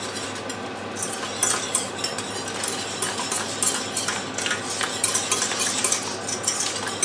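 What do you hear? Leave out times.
Wire whisk scraping and clicking against the sides and bottom of a stainless steel saucepan as a thick peppercorn cream sauce is whisked, a rapid run of small metal scrapes over a steady low hum.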